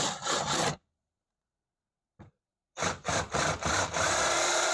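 Metabo HPT jigsaw with a Diablo wood blade, orbital action off, cutting a wooden board: it runs in short spurts that start and stop, falls silent for about two seconds, then starts again in a few spurts and settles into steady cutting. The repeated stopping is the saw being worked hard through the cut, as it had to be stopped a couple of times to get it through.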